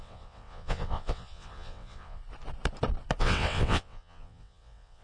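Rubbing and scraping on a camera jostled on horseback, with a low rumble, a few irregular knocks, and a louder rushing burst about three and a half seconds in.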